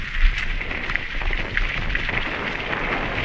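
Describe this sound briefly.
Mountain bike rolling downhill over loose rocky gravel: tyres crunching and crackling on stones, with frequent small clicks and rattles from the bike, over a steady low wind rumble on the microphone.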